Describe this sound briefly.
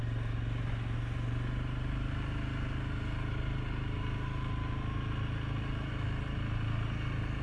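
Suzuki KingQuad 750 ATV's single-cylinder engine running at a steady trail cruise.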